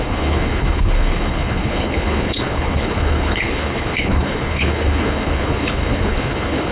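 Eating with bare hands from steel plates: chewing and the soft squish of fingers mixing rice and curry, with scattered sharp clicks and smacks, the loudest about two and a half seconds in. A steady low hum runs underneath.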